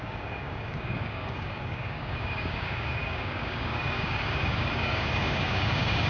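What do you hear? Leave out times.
Boeing 747-400's four GE CF6-80C2 turbofans at takeoff thrust during the takeoff roll, a steady jet roar growing louder as the aircraft approaches.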